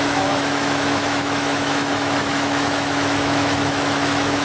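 Tow boat's engine running at steady towing speed, a constant drone, under a steady rush of water and wind noise, heard from aboard the boat.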